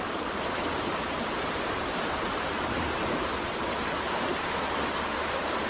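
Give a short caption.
Fast-flowing stream current rushing steadily, close to the microphone.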